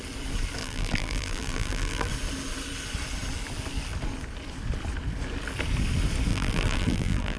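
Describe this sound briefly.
Wind buffeting an action camera's microphone on a fast mountain-bike descent, over the rumble of the Cannondale F-Si's tyres on a dirt trail and the rattle of the bike.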